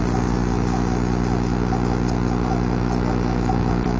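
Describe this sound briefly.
Steady low mechanical hum that does not change.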